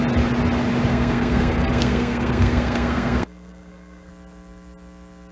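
A loud hiss with a steady low tone cuts off abruptly about three and a half seconds in. It gives way to a faint, steady electrical mains hum on a microphone feed.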